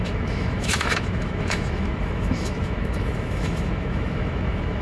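A sheet of paper handled: a short crackle of rustling about a second in, then a single sharp tick, over a steady low hiss.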